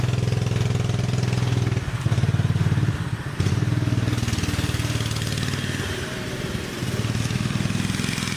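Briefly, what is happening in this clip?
Small mini bike engine running steadily, its pitch and loudness rising and falling with the throttle.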